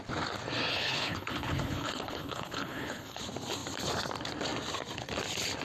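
A flat plastic Golden Spray sprinkler hose rustling and crackling as it is unrolled and dragged across dry tilled soil, with footsteps on the soil. Irregular small clicks and crinkles throughout, no steady tone.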